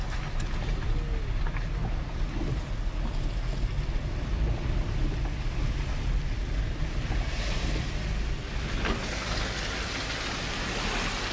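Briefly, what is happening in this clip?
Wind buffeting the microphone from an open car window over the low, steady rumble of the car driving on a wet road.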